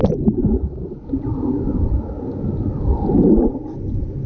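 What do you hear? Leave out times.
Underwater sound from a GoPro submerged in a swimming pool: a steady muffled rumble and gurgle of moving water and bubbles.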